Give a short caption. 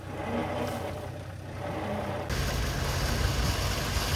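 4x4 engine idling with a steady low hum.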